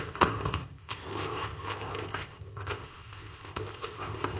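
Sentro 48-needle hand-cranked knitting machine being turned, its plastic needles and crank clicking fast and evenly, with a few sharper clacks about the first second. It is knitting the first rows of waste yarn for a flat panel.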